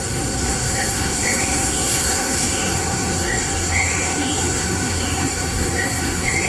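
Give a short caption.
701 series electric train running as it departs: a steady running noise with several steady high tones over it and short rising chirps repeating through it.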